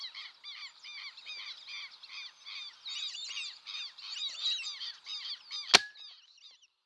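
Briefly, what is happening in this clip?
A flock of birds calling at once in a dense, high-pitched chorus of short repeated calls.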